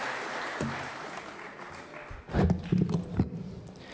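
Audience applause, dying away after about two seconds, followed by a few words from a low voice.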